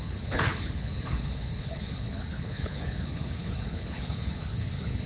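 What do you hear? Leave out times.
Steady chorus of insects at dusk, an unbroken high-pitched trill, over a low steady rumble.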